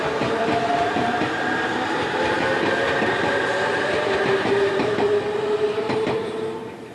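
Tobu 100 series Spacia electric express train running past and away: wheels clacking over rail joints, with a whine that slowly falls in pitch. It fades out about six and a half seconds in.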